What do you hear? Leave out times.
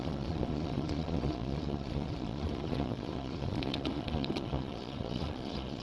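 Wind buffeting the microphone of a bike-mounted action camera, with road and tyre noise, as a road bicycle rides at about 35–48 km/h in a race group.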